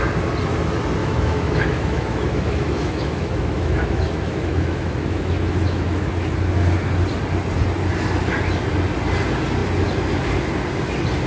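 A steady low rumble of background noise, with faint short calls from a myna every couple of seconds.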